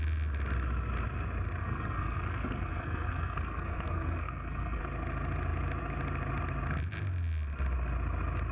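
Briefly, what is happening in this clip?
BMW F650 motorcycle engine running under way with wind rush.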